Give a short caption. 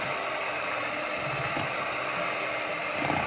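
Electric hand mixer running steadily, its beaters whirring through egg batter in a plastic bowl as oil is beaten in.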